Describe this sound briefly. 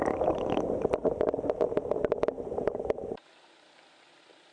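Water gurgling and sloshing around a camera held underwater among water weeds, with many irregular clicks and knocks.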